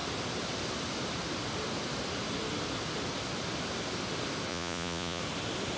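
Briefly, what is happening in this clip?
A steady hiss with a few low bumps.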